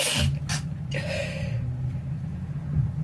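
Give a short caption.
A person sneezing again and again in a fit set off by household dust, each sneeze sharp and sudden, with quicker breaths between.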